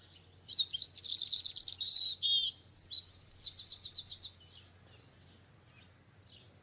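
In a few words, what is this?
bird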